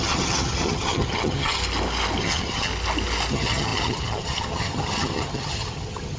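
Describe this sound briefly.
Pool water splashing from a swimmer's kicking while she floats on her back on a foam pool noodle.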